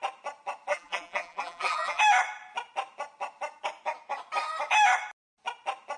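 A chicken clucking quickly and evenly, about five clucks a second. Twice it breaks into a louder short call, about two seconds in and about five seconds in. The pattern drops out briefly and then repeats.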